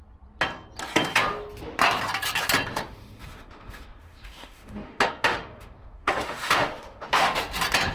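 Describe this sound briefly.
Irregular metal clanks, knocks and rattles as the buckles and straps along the bottom of a curtainsider trailer's side curtain are unhooked from the side rail and the curtain is pulled open.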